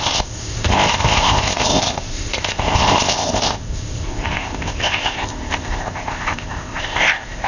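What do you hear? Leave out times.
Long acrylic nails flicking and scratching across the edges of a stack of small paper cards in a plastic holder: rapid clicks throughout.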